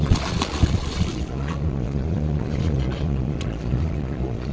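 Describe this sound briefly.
Wind buffeting the microphone over choppy sea water lapping at a small boat, a steady low rumble.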